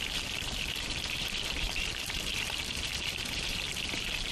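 Fish frying in a pan over an open fire: a steady sizzle thick with fine crackling spatters.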